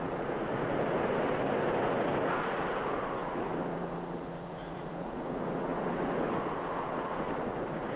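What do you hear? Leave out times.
Airflow and motor noise picked up by an on-board camera microphone on a radio-controlled plane in flight. It is a loud, rough rush that swells and fades several times.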